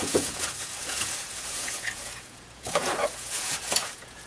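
Bubble wrap rustling and crackling as a hand digs through it. It comes in two spells, the first about two seconds long and the second starting about three seconds in.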